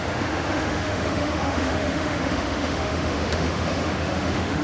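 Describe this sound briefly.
Amtrak Superliner passenger cars of the California Zephyr rolling past at low speed: a steady rumble of wheels on rail with a few faint clicks.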